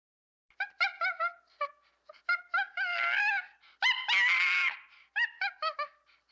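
Gibbon calling, starting about half a second in: a fast run of short, clear hooting notes, many rising or bending in pitch, with two longer, wavering notes in the middle.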